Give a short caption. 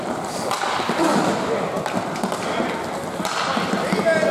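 Roller hockey play: repeated sharp clacks and thumps of sticks, puck and bodies against the boards, under voices of players and onlookers calling out.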